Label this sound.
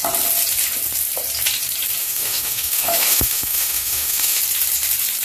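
frying onions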